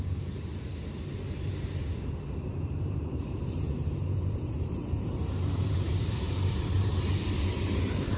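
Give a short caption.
Diesel-hauled passenger train pulling into the station: a steady low locomotive engine hum growing louder as it approaches.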